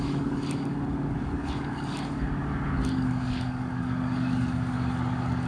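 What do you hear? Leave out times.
A motor vehicle's engine running steadily.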